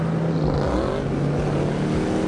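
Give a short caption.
Cars accelerating hard away one after another, their engines revving up in rising sweeps that drop back at each upshift.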